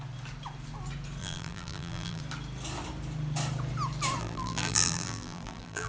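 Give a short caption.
Toy poodle puppies feeding together from a shallow plastic dish.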